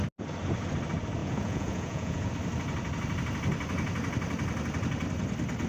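Steady din of road traffic and idling engines, heavy and uneven in the low end, starting just after a brief cut-out.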